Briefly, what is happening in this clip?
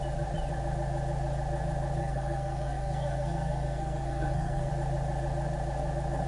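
Sailboat's engine running at a steady idle: a low hum with a stack of steady tones that does not change in pitch or loudness.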